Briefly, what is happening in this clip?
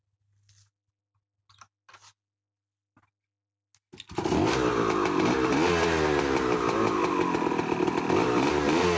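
A few faint clicks.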